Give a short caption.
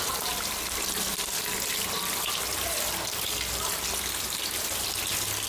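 Tap water running over a hand into a steel bowl of boiled noodles in a sink, a steady splashing as the noodles are rinsed.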